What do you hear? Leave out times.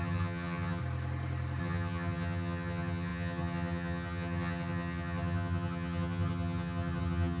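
VW 1.8-litre turbocharged four-cylinder (1.8T) running steadily just after its first start.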